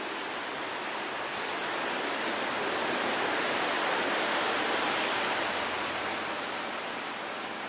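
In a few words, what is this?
wind and surf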